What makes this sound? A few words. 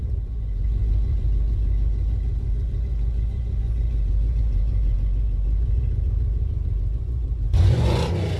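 truck engine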